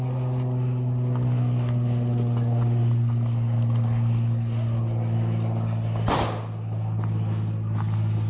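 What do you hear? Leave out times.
A steady low hum runs throughout.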